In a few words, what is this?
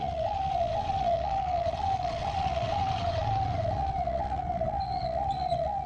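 siren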